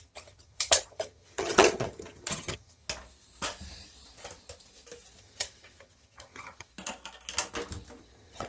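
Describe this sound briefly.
Plastic bottles being handled: irregular clicks, crackles and knocks as loop-fitted caps are screwed onto them and the bottles are hung on wall nails.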